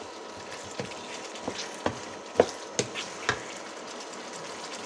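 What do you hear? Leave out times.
Thick red chili sauce sizzling steadily in a frying pan.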